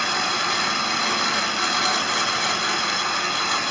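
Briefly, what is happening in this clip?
Metal lathe running while a twist drill in the tailstock chuck bores into the spinning gear blank, opening the bore in stages with successively larger drills.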